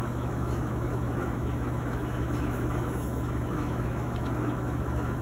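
Room tone: a steady low hum under faint hiss, with a couple of faint ticks near the end.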